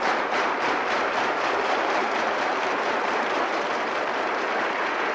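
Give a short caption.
A large crowd applauding.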